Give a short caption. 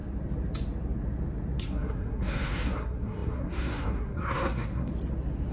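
Close-up eating sounds: soft chewing of bulgogi beef and noodles.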